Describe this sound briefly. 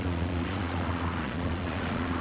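Fishing charter boat under way at sea: a steady low engine hum under wind and rushing water.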